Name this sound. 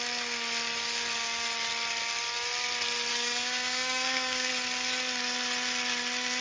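air raid siren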